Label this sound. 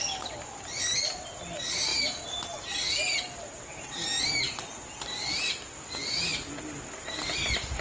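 animal call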